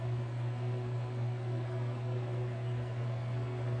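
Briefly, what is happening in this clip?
A steady low hum over an even hiss.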